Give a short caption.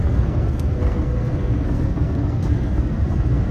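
Boeing 787-9 airliner in flight, heard from inside the cabin: a steady low rush of airflow and engine noise that holds an even level throughout.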